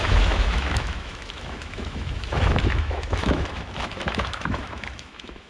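A large conifer crashing down after felling. There are many sharp snaps and cracks of breaking branches and heavy thuds of the trunk hitting the ground, loudest right at the start and again about two and a half seconds in, then dying away.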